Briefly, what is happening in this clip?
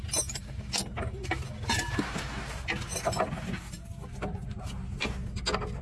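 Metal wrench and tools clinking and clicking against bolts on a light truck's underside, in scattered sharp knocks.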